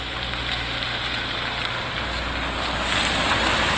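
Steady outdoor street ambience: a low rumble with an even hiss over it, wind on the microphone, growing slightly louder toward the end.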